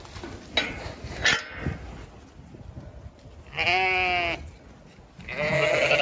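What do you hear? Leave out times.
Zwartbles ewes bleating.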